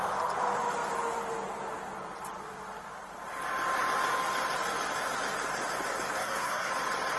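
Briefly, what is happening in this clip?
Roadside vehicle noise from a stopped semi-truck and passing traffic, picked up by a police body camera.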